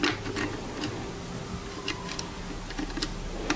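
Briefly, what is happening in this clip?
Irregular small metallic clicks and taps of a screwdriver and small screws against an alternator's rear housing as a new brush holder is fitted and screwed down.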